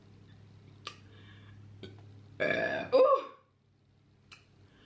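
A woman burps loudly once, for about a second, a little past the middle, with a few soft clicks from handling food before it.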